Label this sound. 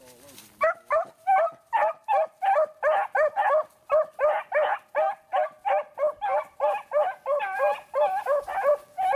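beagle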